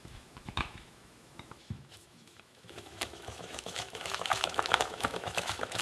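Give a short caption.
Whisk beating thick chocolate cake batter in a glass bowl.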